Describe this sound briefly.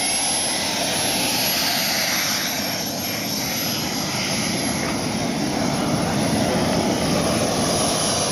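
Small gas-turbine engine of a radio-controlled model jet running.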